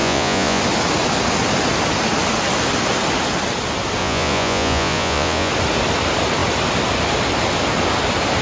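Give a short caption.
Steady rush of white water from a large cascading waterfall pouring over rock ledges.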